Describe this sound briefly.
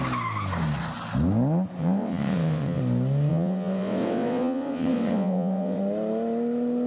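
BMW M3 rally car's straight-six engine at full effort through a bend.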